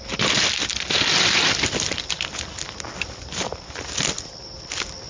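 Footsteps crunching and rustling through dry leaves and brush, in uneven bursts with a few sharp snaps.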